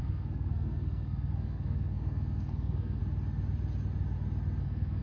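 A steady low rumble with no distinct events over it.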